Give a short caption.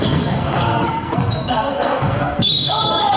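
Live basketball game in a gymnasium hall: a ball bouncing on the hardwood among players' shouts.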